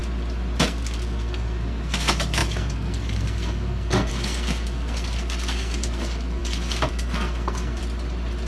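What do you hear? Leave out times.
A cardboard box being cut open with a utility knife and its paper and plastic packing handled: scattered sharp clicks, scrapes and rustles at irregular intervals, over a steady low hum.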